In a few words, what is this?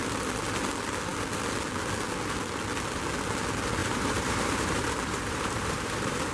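rain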